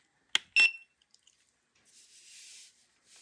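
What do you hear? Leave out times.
YIHUA 982 soldering station's controls clicking and giving short beeps as the temperature wheel is worked.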